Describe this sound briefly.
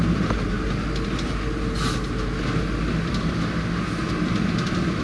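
Safari vehicle's engine running as it moves slowly forward, heard from inside the cab as a steady low hum with a few light knocks from the body.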